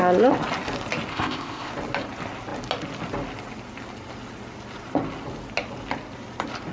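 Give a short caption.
Whole sunflower seeds boiling in water in a stainless steel pot, stirred with a wooden spoon. A steady bubbling hiss runs under scattered sharp clicks and knocks of the spoon and seeds against the pot.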